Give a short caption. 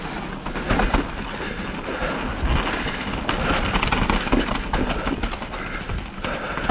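Mountain bike riding down a rough dirt and rock trail: tyres rumbling and the bike rattling and clattering over bumps, with wind buffeting the microphone.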